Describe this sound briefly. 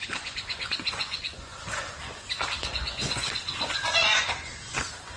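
Chickens clucking faintly in short repeated calls.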